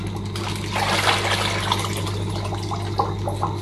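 Water and a goldfish poured from a plastic bag into a small aquarium: a splashing pour starts about a second in and tails off into trickling. A steady low hum runs underneath.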